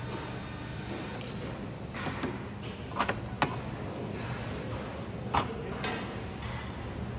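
Metal-and-glass oven door handled on a workbench: a few sharp knocks and clicks, two close together about three seconds in and another a couple of seconds later, over a steady workshop hum.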